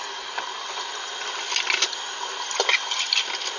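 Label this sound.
water tap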